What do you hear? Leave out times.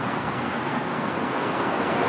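Road traffic at an intersection: a small school bus and cars drive past, with engines and tyre noise.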